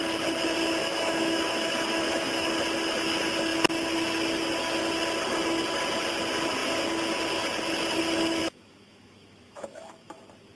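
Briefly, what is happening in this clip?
Electric hand mixer whipping egg and sugar batter in a stainless steel bowl.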